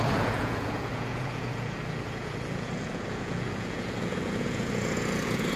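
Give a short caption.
Road traffic of motorcycles and a car passing by, engines swelling and fading.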